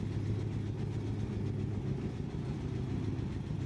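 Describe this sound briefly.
An engine running steadily.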